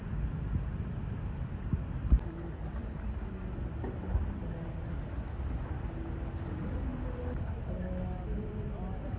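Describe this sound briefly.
Outdoor ambience in several cut-together shots.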